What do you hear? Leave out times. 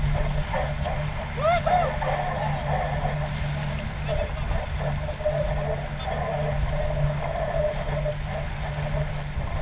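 Wind buffeting an outdoor microphone over a steady low drone, with faint distant voices.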